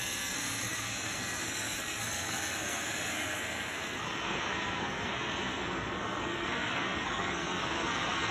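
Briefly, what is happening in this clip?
Jet airliner engines running, a steady rushing noise, as aircraft taxi and take off.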